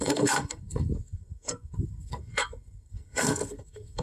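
Knocks, clicks and rattles of engine parts being pulled loose by hand, as the dipstick tube and shroud assembly come off a Briggs & Stratton lawnmower engine. A few sharp knocks, the loudest about half a second in and again past three seconds.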